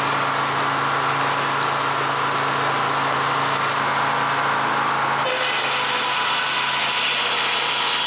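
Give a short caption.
Detroit Diesel engine running a Frick circular sawmill while the blade rips through a log.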